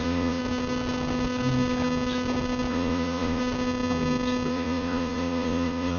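Loud, steady electrical hum or buzz on one pitch with a stack of overtones, switching on abruptly, with faint speech underneath.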